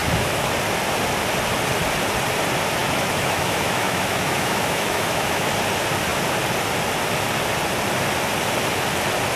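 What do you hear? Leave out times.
River water spilling over a low weir: a steady, even rush of falling water.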